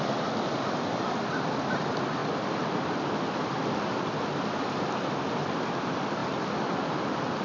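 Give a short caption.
Fast-moving floodwater rushing steadily across a submerged road.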